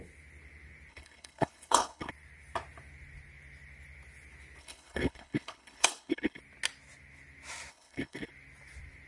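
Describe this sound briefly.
Plastic housing parts of a handheld vacuum being handled and shifted during disassembly: scattered clicks and knocks.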